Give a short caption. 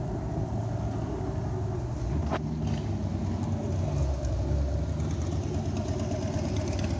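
Classic Chevrolet Impala's exhaust.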